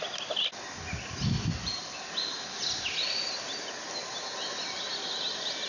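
Songbirds singing faintly: a short warbling phrase at the start, then a series of high, buzzy trilled notes, with a brief low rumble about one and a half seconds in.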